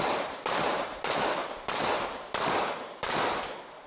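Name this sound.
gunshot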